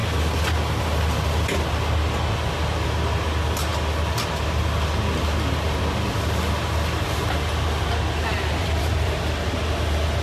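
Steady low engine rumble with a few sharp clicks in the first few seconds, the loudest a little under two seconds in.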